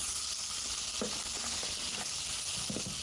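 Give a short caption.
Seasoned pork pieces going into hot curry oil in a pot.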